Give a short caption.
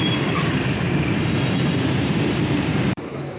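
Filled turnover pastries deep-frying in a pan of hot oil, a steady dense sizzle.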